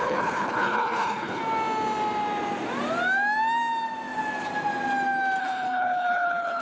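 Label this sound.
fire engine siren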